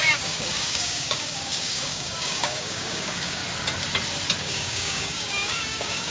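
Noodles and vegetables sizzling in a large steel wok while a metal spatula stirs and tosses them, with scattered scrapes and clicks of the spatula against the wok.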